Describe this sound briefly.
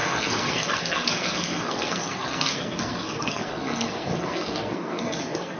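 Liquid being poured from a tilted stainless steel pot into an aluminium pot below, splashing and dripping into it.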